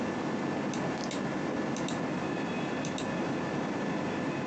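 Computer mouse clicking: a few faint clicks, mostly in quick pairs, about a second apart, over a faint steady hiss.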